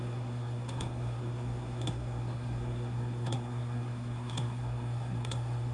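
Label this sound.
computer mouse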